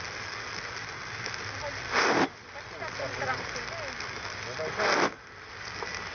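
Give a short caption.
Car interior driving through heavy rain: a steady wash of rain, tyre and engine noise.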